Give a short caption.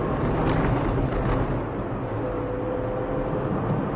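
A car driving through city streets, heard from the car itself: steady engine and tyre noise.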